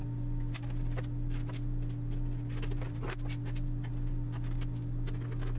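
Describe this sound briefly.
Clicks and knocks of a plastic boombox case being handled and fitted back together, with scattered sharp taps throughout, over a steady low electrical hum.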